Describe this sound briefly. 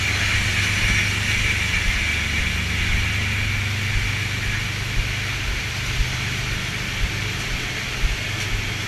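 Steady low hum of offshore platform machinery.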